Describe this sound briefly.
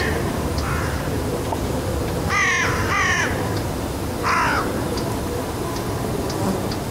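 Distant crows cawing: about five short harsh calls.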